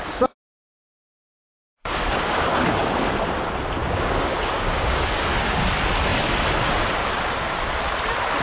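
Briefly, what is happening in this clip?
Small waves washing and lapping over a rock shelf, mixed with wind rumbling on the microphone.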